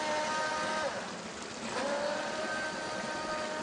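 Atomik Barbwire RC boat's electric motor whining in two throttle bursts on the water: the first cuts off about a second in, the second starts about two seconds in. Under it is the rush of spray and creek water. The boat is running on a 2S nickel-metal hydride pack, which the owner thinks gives it too little power.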